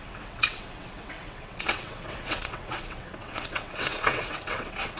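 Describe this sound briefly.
Close-up eating sounds of fried noodles with bean sprouts: chewing, slurping and small crunches, with many short clicks and taps from the fork.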